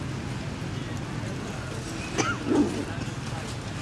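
A short animal call about two and a half seconds in, over a steady low background.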